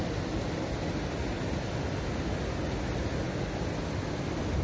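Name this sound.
weir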